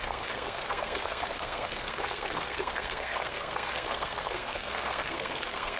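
Steady trickling and splashing of running water.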